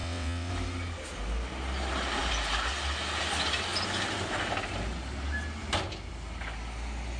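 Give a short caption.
Heavy diesel engines of dump trucks and a wheel loader running and revving, the low rumble rising and falling as the machines work.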